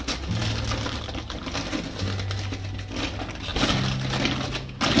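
Thin plastic sheet crinkling and rustling in irregular crackles as it is peeled open and unwrapped from a frozen roll.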